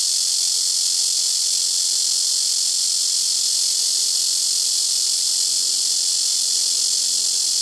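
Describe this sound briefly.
Black cicada (Cryptotympana atrata) singing: a loud, steady, unbroken high-pitched buzz.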